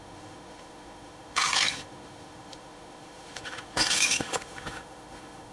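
Old china plates cracking and crunching under a Timberland boot as it stomps on them twice: once about one and a half seconds in, and harder about four seconds in, with shards clinking.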